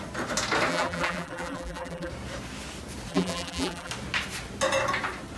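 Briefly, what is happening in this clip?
Handling noises as a spool holder is fitted to the top of a 3D printer's metal frame and its thumb screws are turned by hand: scattered small clicks, knocks and rubbing.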